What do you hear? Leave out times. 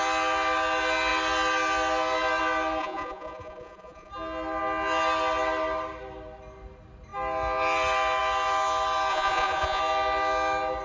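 A GP38-2 diesel locomotive's multi-chime air horn sounds for a grade crossing: a long blast, a short one.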